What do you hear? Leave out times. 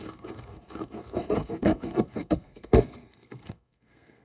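A small blue digging pick scraping and chipping at a crumbly dig-kit block in rapid, repeated strokes.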